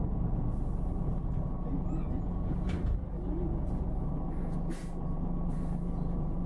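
Scania N94UD double-decker bus on the move, heard from inside the lower deck: a steady low engine and road rumble with a faint steady whine. Two short sharp sounds come about three and five seconds in.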